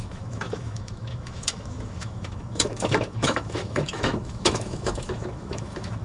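Clicks and knocks of a push lawn mower being handled and tipped over onto its side, busiest in the middle, over a steady low hum.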